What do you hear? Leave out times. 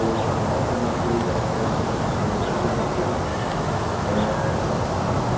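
Outdoor ambience.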